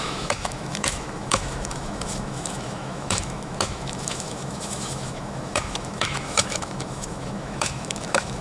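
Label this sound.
wood chopping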